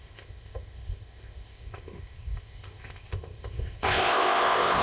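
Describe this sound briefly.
A few light knocks and handling sounds.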